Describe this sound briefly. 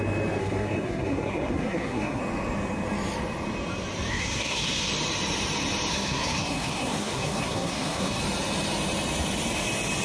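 Single-pass inkjet printer running.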